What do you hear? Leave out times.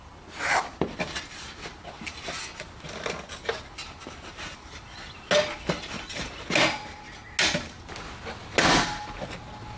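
Irregular knocks and light clatter of hard objects being handled: a dozen or so sharp strikes spread unevenly, some in quick clusters, with only low background between them.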